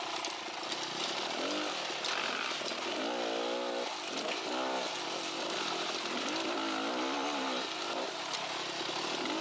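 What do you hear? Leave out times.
Two-stroke Beta X-Trainer dirt bike engine running under the rider, its revs rising and falling over and over with the throttle.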